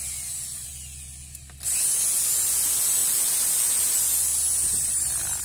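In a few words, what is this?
electric drill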